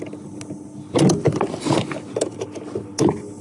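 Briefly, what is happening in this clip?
Screwdriver prying and tapping at the steel pin joining the brake pedal to the booster pushrod: irregular sharp metallic clicks and scrapes.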